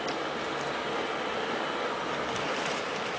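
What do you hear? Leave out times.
Vimek 404 T8 compact harvester working, its 55 kW CAT diesel engine and hydraulics running steadily.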